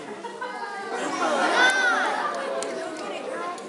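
Chatter of several people talking at once in a large room, with one high-pitched voice rising and falling about two seconds in.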